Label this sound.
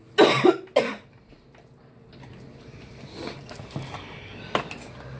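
cough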